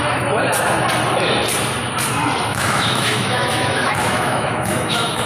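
Basketball bouncing on a concrete court: several separate, unevenly spaced bounces, the loudest about halfway through, with faint voices in the background.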